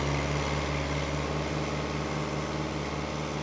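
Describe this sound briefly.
Fiatagri 70-90 tractor's diesel engine running steadily under load while pulling a plough.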